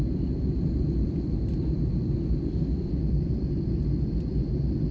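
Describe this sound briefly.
Steady low rumble of engine and airflow noise inside the cabin of an Airbus A321 airliner on its approach to land, with a faint steady high whine above it.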